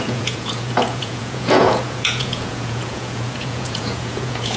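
Light handling sounds as hands work at a whole rotisserie chicken and pick up a knife: a few small clicks and one short soft rush of noise about two seconds in, over a steady low hum.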